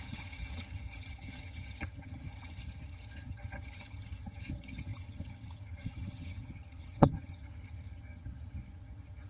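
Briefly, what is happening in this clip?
Ambience of a boat on open water: a low, uneven rumble of wind and water against the hull.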